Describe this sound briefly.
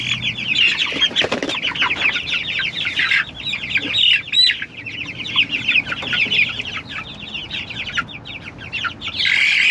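A flock of young meat chickens peeping continuously, many short high calls overlapping.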